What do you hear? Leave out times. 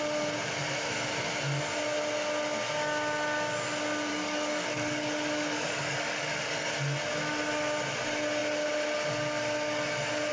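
CNC router spindle running steadily while its bit cuts into wood, with short tones that come and go as the cut changes.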